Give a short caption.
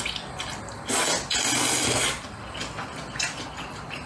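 Slurping rice noodles in spicy broth.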